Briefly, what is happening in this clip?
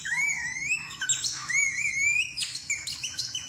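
Several songbirds chirping and whistling together in a busy chorus, with sliding whistled notes and quick downward-sweeping calls overlapping, over a faint steady low hum.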